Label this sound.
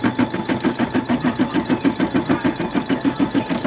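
embroidery machine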